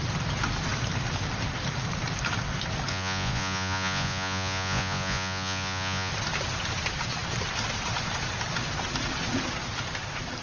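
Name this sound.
rain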